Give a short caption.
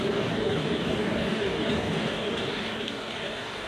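Airflow noise on Concorde's flight deck.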